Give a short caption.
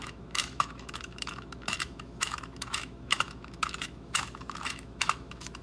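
Antique surface-mount rim lock being worked with its bit key.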